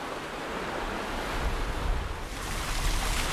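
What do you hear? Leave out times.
Sea water rushing and splashing along the hulls of a 50-foot sailing catamaran under way, with wind on the microphone.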